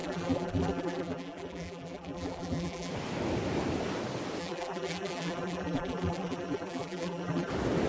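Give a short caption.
Ocean surf.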